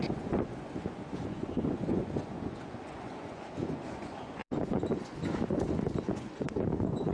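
Irregular footsteps on a hard concrete yard with rustling wind and handling noise on the microphone, broken by a short dropout just before four and a half seconds in.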